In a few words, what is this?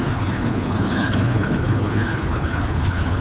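fingerboard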